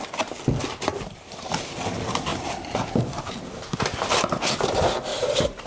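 Cardboard product boxes and their packing being opened and handled: flaps and inserts rubbing and scraping against each other, with a few light knocks.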